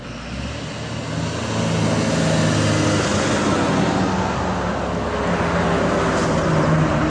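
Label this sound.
military vehicle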